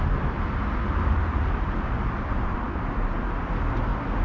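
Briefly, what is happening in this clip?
Steady outdoor town ambience: an even, low rumble of distant road traffic with no distinct events.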